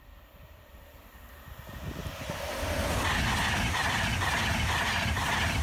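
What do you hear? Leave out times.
LNER InterCity 225 express, Mark 4 coaches behind an electric locomotive, approaching and passing close at speed.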